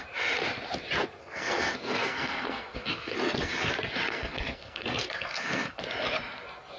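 Hands handling and opening a plastic VHS clamshell case: faint rustling and rubbing with a few sharp plastic clicks and knocks, the loudest about three and a half seconds in.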